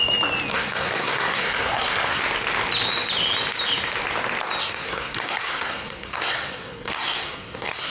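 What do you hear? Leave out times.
Audience applauding.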